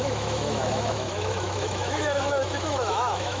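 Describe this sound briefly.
Diesel engines of a JCB 3DX backhoe loader and an HMT 5911 tractor running at idle.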